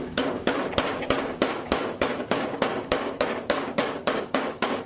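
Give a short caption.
Hammer blows on sheet steel, folding over the edge of a new patch panel.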